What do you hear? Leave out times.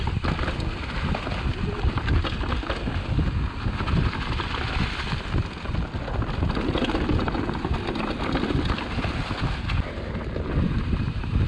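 Mountain bike riding fast over rocky dirt singletrack: tyres on dirt and rock, with the bike's chain and frame rattling steadily.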